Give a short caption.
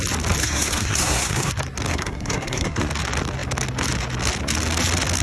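Wind rushing over the microphone of a maxi-scooter ridden at speed, as a steady hiss with the low drone of the engine and road underneath.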